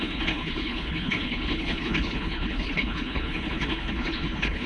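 Heavy equipment's diesel engine running steadily at idle, with light sharp ticks at irregular intervals over it.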